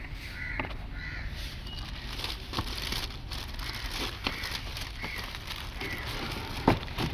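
Clear plastic wrapping around a new laptop crinkling and crackling as it is handled and pulled back, with a few sharp crackles. Bird calls sound in the background.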